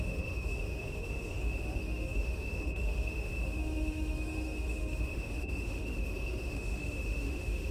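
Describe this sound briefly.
A night insect trilling in one steady, unbroken high buzz, over a constant low rumble, with faint short chirps scattered above it.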